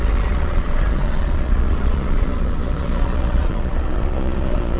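Diesel engine of a Volvo EW145B wheeled excavator running steadily at close range, a loud low rumble; a steady higher hum joins about four seconds in.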